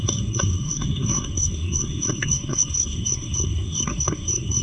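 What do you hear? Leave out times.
Crickets chirping.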